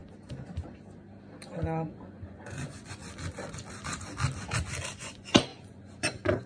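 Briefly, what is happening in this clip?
Serrated knife sawing through a leek on a wooden chopping board in two runs of quick back-and-forth strokes.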